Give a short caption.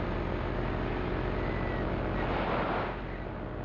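Paramotor engine and propeller running in flight, mixed with heavy wind rush on the microphone.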